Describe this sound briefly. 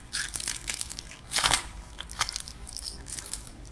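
Dried clay shell cracking and crunching as hands squeeze and tear it apart, with the soft clay underneath crumbling.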